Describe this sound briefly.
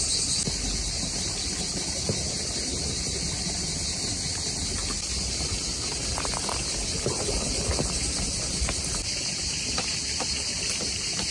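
Steady high-pitched chirring of insects, a constant outdoor chorus, with a few soft clicks.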